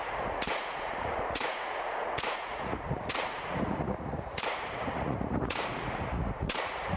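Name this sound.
pistol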